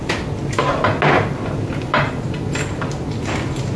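A few light clicks and knocks of a computer cable being handled and routed behind a monitor on a table, with one sharp knock about a second in.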